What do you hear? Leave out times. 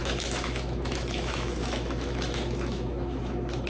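Packaging crinkling as a piece of jewelry is unwrapped by hand.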